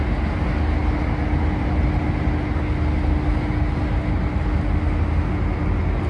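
Steady low mechanical rumble with a constant hum running through it.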